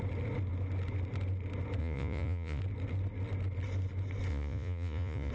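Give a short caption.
Riding noise of a bicycle on wet pavement, picked up through a seat-post-mounted GoPro camera: a loud, steady low drone of road vibration and wind, with no break or change.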